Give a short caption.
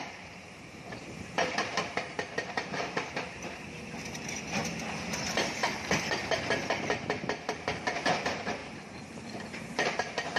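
Hydraulic crawler excavators working in a stone quarry.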